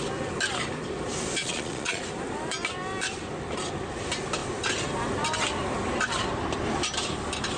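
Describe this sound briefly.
Stir-frying in a large steel wok: the food sizzles in hot oil while a metal ladle repeatedly scrapes and clanks against the wok.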